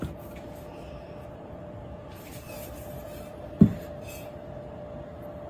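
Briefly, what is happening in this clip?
Heavy plaster slip-casting mold knocking against a bat on a banding wheel as it is set down and handled.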